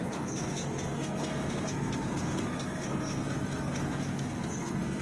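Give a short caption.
Diesel engine of an International 442 paddle wheel scraper idling steadily.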